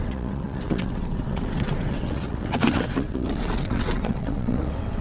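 Steady low rumble of the boat, with knocks, rustles and a crunch of ice as a cod is handled and put into a bucket of ice, the loudest knocks about three seconds in.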